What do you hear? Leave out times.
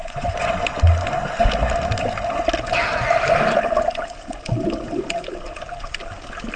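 Underwater sound picked up by a submerged camera.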